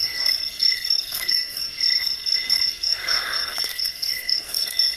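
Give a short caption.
Crickets and other night insects calling steadily, several evenly pulsed chirps at different pitches. Scattered soft clicks and crunches of footsteps on dry leaf litter and twigs.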